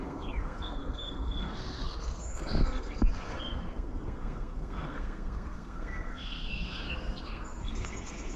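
Several songbirds singing and calling, with short chirps, slurred whistles and quick trills, over a steady outdoor background hiss; a single sharp click about three seconds in.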